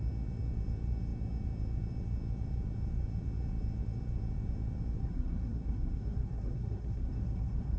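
Steady low rumble and hiss of bench background noise, with a few faint, steady high whining tones and no distinct knocks or clicks.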